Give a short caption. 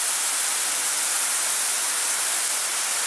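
Rain falling steadily: an even, unbroken hiss of drops.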